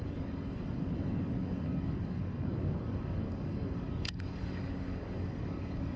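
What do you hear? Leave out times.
A motor running steadily with a low hum.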